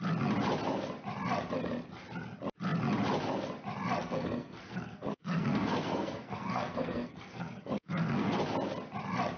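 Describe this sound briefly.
Leopard calling.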